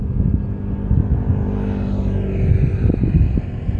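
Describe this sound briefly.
An airplane passing overhead.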